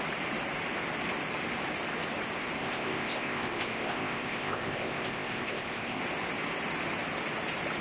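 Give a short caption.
Steady rain falling on a plastic tub lid, a dense, even hiss of many small drop impacts.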